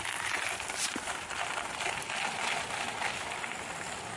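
Irregular crunching steps on a gravel path, dense in the first two seconds and thinning out after.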